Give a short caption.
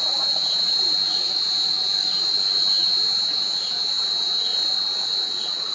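Insect chorus: a steady, shrill, high-pitched drone with a faint regular pulse beneath it.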